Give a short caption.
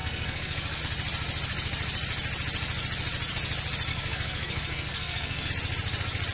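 Sawmill bandsaw running steadily as its blade rips lengthwise through a teak log: a constant low machine drone with a dense, even rushing noise from the cut.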